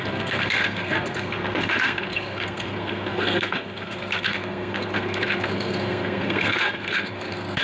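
Hand pop-rivet gun being worked, a run of irregular metallic clicks and clinks as it sets a rivet through a plastic outlet box, over a faint steady hum.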